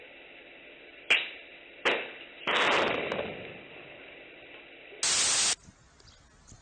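Two sharp bangs, then a longer and louder blast that dies away over about a second: a grenade going off, heard through hissy security-camera audio. Near the end a short burst of static cuts in.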